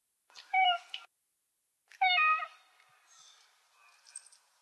Sound of my cat who can't really meow trying her hardest
meow, meowing